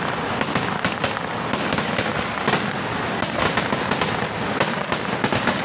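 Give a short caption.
Kerala vedikettu festival fireworks.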